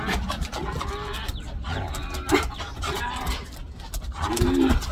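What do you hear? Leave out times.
Dogs playing tug-of-war with rope toys, panting, with a few short vocal noises and the scuffle of the toys.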